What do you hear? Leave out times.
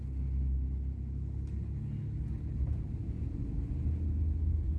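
Car driving on a gravel road, heard from inside the cabin: a steady low rumble of engine and tyres.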